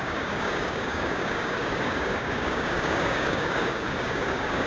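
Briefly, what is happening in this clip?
Air rushing over the onboard camera's microphone on a slope-soaring model glider in flight, with no motor heard. The rush swells and fades with airspeed.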